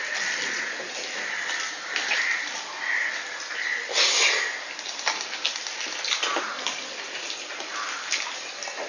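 Close-up eating sounds of rice with fried greens and fish curry eaten by hand: wet squishing as fingers mix the rice on a steel plate, a loud wet mouthful about four seconds in, then chewing with lip-smacking clicks.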